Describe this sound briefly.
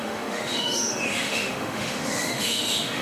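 A group of degus squeaking and chirping.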